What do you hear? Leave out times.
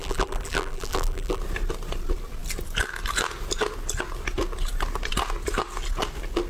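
Close-miked mouth sounds of someone biting and chewing dry-roasted chickpeas: a quick, irregular run of sharp cracks and crunches. The chickpeas are baked without oil, which gives them a hard, brittle crunch rather than a crispy one.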